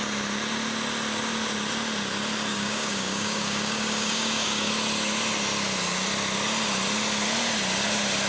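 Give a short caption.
John Deere 4440 pro stock pulling tractor's turbocharged diesel engine running flat out under load as it drags the weight-transfer sled.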